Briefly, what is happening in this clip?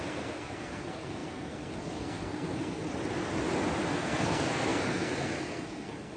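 Small ocean waves breaking and washing up a sandy beach.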